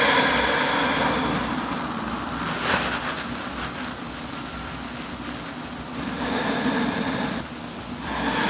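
A person's long, slow breaths close to a clip-on microphone: three drawn-out exhales of about two seconds each, one at the start and two near the end.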